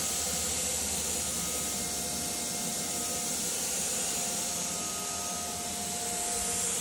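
A steady rushing hiss with two faint, steady high tones, like a machine running.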